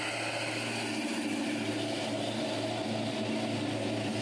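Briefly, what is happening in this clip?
A run of classic and muscle cars, among them a late-1960s Ford Mustang fastback, a Buick Regal and a Datsun Z, driving past one after another and accelerating, their engines revving up and settling again.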